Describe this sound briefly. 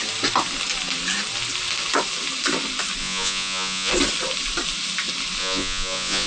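Food sizzling as it fries in a pan, with steady hissing and scattered sharp clicks from stirring.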